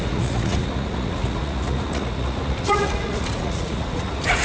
Cl., Medellín, El Poblado, Medellín, Antioquia, Colombia - Apartamentos Acquavella
Se aprecia el flujo de vehículos y personas al frente del Edificio Acquavella